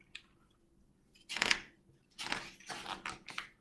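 Pages of a hardcover picture book being handled and turned: a faint tick, then a short rustle and, in the second half, a run of crackling paper sounds.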